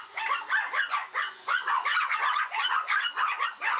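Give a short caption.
Several Yorkshire terriers barking nonstop, many quick high barks overlapping one another with hardly a gap.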